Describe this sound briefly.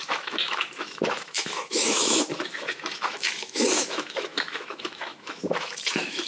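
A person eating close to the microphone: continuous chewing and crunching.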